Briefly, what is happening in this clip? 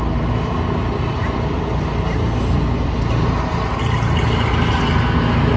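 Air ambulance helicopter sitting on the ground with its engines running and rotors turning: a steady, loud drone that holds level throughout.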